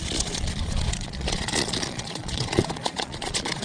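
Clear plastic bag crinkling and crackling in irregular clicks as hands grip and turn a frozen chum block inside it. A low rumble under it fades out about two seconds in.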